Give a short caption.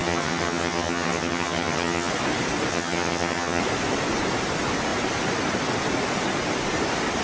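Steady rushing noise of water churning around a small boat as it sinks.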